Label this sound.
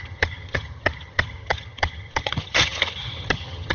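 wood knocking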